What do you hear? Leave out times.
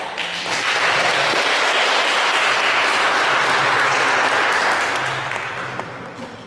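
Audience applauding in a hall.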